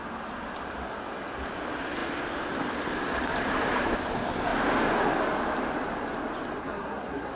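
A rushing noise that swells to its loudest about four and a half seconds in and then eases off.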